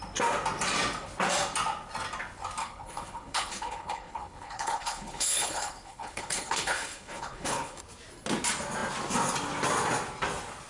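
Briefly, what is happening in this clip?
Irregular metallic clinks, knocks and scrapes of hand tools and loosened engine parts being worked in a car's engine bay while the engine is being stripped for removal.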